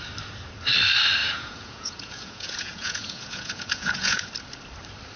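Scrap metal and junk rattling in a plastic bucket as things are put in, with one loud rattle about a second in, then scattered light clinks and taps as the pieces are handled.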